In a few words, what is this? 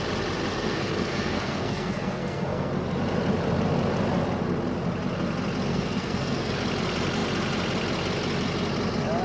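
vehicle engine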